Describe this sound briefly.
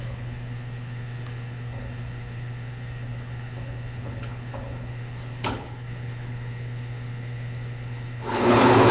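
A low steady hum with a single click.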